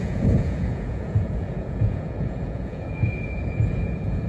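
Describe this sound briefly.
Freight train of loaded car-carrier wagons rolling past.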